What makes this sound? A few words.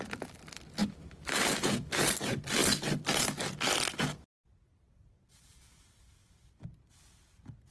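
slime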